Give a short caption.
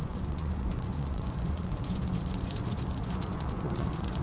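Steady road and engine noise heard inside a moving car's cabin, a low rumble at an even level, with light scattered ticks of raindrops hitting the windshield.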